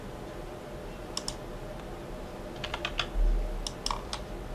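A few scattered computer keyboard key presses and mouse clicks, in small groups about a second and a half, three and four seconds in, over a steady low hum.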